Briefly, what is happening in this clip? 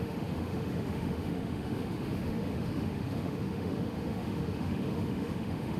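Steady in-cabin noise of an Airbus A320-200 on final approach, heard from a seat over the wing: a low rumble of engines and airflow with flaps extended, with a steady mid-pitched hum running through it.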